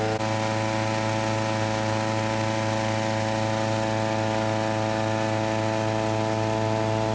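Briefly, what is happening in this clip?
Petrol-engine inflator fan running steadily, blowing cold air into a hot air balloon envelope during cold inflation.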